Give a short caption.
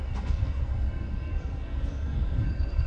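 VIA Rail 909, a GE P42DC diesel passenger locomotive, approaching and passing at speed, sounding its multi-chime horn in the long, long, short, long crossing pattern.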